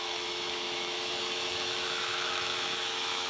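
Paramotor engine and propeller running steadily in flight, a constant drone that holds its pitch.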